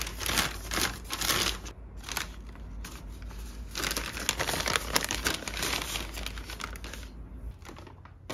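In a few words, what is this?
paper bag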